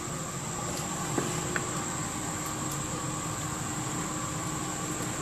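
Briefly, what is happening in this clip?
A few light clicks of small wires being handled and twisted at a connector held in a vise, the first one the sharpest, over a steady hum with a high, even whine.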